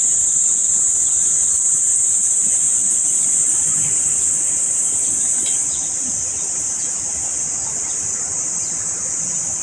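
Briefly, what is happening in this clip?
Loud, steady, high-pitched insect drone from the trees.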